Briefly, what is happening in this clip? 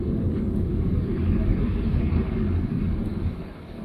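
Engines of heavy trucks rumbling close by in slow road traffic, with a moaning whine on top.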